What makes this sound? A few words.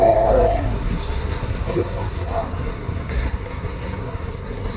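elevator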